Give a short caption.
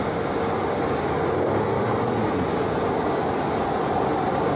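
Motorcade traffic passing.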